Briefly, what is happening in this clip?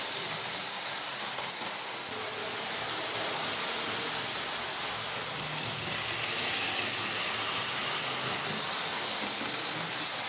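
Hornby Class 43 HST model train running round the layout: a steady rushing of its wheels on the rails and its motor, swelling and fading as the train comes nearer and moves away.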